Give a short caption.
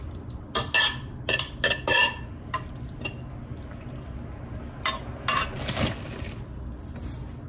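Food sizzling in a frying pan while a utensil stirs it, with a few sharp clicks.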